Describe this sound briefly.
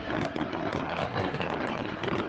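Aerial fireworks display: many shells bursting at once in a dense, unbroken barrage of bangs and crackling.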